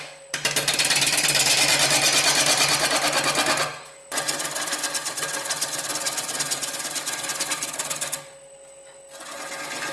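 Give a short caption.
A 3/4-inch bowl gouge, held in a scraping position, cutting the outside of a spinning natural-edge bowl blank on a Robust wood lathe.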